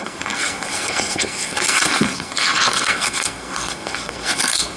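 Pages of a softcover comic book being turned by hand: soft paper rustling with small flicks and clicks, busiest about two to three seconds in.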